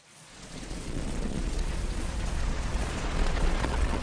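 Rain falling on a car, fading in from silence over the first second, with a low steady rumble underneath.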